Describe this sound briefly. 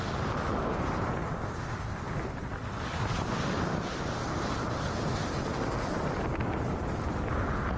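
Wind buffeting the microphone of a skier's action camera on a fast downhill run, with the hiss of skis on packed snow.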